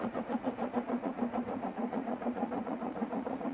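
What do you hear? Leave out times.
Narrow-gauge steam locomotive working a train, its exhaust beating in a rapid, even rhythm.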